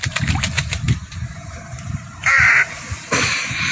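A crow bathing in a shallow puddle: a quick run of splashes in the first second as it flutters in the water, then one harsh caw about two and a half seconds in, and a second, rougher sound near the end.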